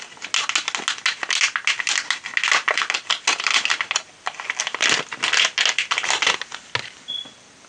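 Thin plastic packaging pouch crinkling as it is handled and a mascara tube is taken out of it: quick, dense rustles with a short lull about halfway, stopping about a second before the end.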